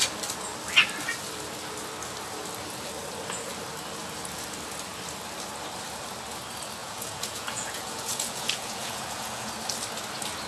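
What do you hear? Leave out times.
Steady rain falling, with scattered sharp drips.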